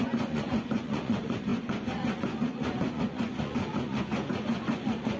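Drum-cheer drum line playing a fast, continuous beat of rapid, evenly spaced strokes.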